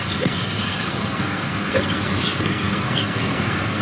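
A golf club strikes the sand in a long greenside bunker shot: one sharp thud about half a second in. Faint bird chirps sound over the steady outdoor background.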